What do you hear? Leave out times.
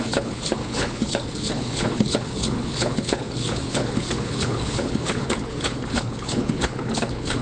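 Commercial stand mixer running, its dough hook kneading a stiff waffle dough studded with pearl sugar: a steady motor hum under constant rapid, irregular clicking and knocking.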